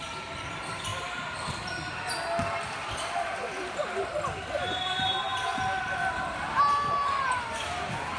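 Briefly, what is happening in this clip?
Basketball game on an indoor hardwood court: the ball bouncing and knocking on the floor, with short squeaks from players' sneakers, under spectators' and players' voices echoing in the gym.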